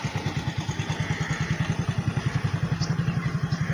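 An engine running steadily at idle, with a fast, even, low thudding beat.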